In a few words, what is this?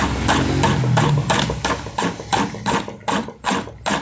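file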